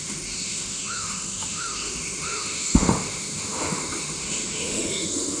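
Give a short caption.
Steady outdoor ambience of chirring insects with a few faint bird calls.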